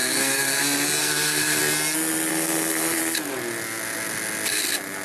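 Engine of a Mojo 60 radio-control aerobatic model airplane flying overhead at high power, its pitch shifting as it manoeuvres. The note slides lower and quieter a little after halfway. A short burst of hiss comes about four and a half seconds in.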